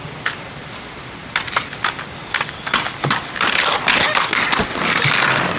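Children's roller skates clattering on a concrete driveway: a string of sharp, irregular clacks, then a longer scraping noise near the end as a skater goes down on the concrete.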